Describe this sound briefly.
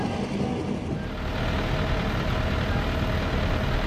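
John Deere tractor running with a tulip-topping machine cutting the flower heads off the rows: steady engine and machinery noise.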